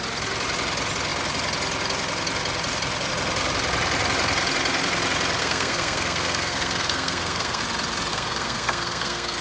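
Isuzu Elf light truck's engine idling steadily, a little louder around the middle.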